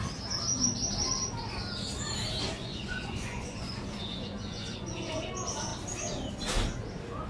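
Small aviary birds, Gouldian finches and canaries, chirping and twittering in short high calls, busiest about half a second in. A single short knock sounds near the end.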